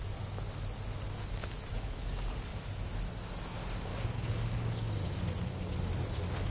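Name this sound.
cricket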